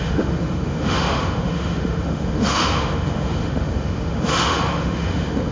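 A man's heavy breathing from hard exertion during weighted squats: three sharp, noisy breaths, one about every second and a half to two seconds, in time with the reps. A steady low hum runs underneath.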